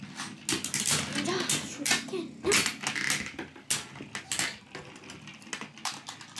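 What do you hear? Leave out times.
Several Beyblade spinning tops whirring on a plastic tray and clashing: repeated sharp clacks as the tops strike each other and the tray's rim, coming in bursts of rapid hits.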